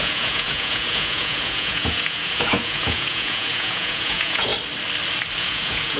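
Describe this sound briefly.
Sliced vegetables sizzling steadily as they stir-fry in a non-stick wok.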